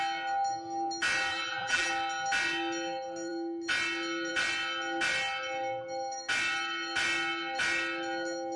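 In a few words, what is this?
bell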